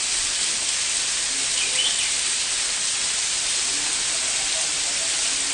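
Steady hiss of a tall waterfall's water falling and splashing down a high cliff face.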